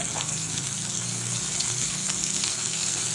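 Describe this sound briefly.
Dried redsal fish frying in hot oil in a pan: a steady sizzle with a few sharp clicks.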